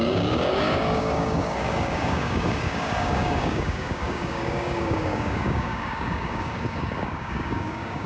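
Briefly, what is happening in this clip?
Engines of a Hummer H1 and a Porsche Cayenne running and revving in deep snow as the Hummer tows the stuck Cayenne out on a strap, the pitch rising in several sweeps. The sound jumps abruptly in level a few times.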